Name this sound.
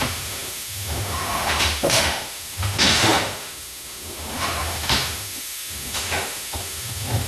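handling noise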